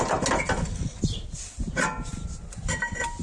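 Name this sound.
brake caliper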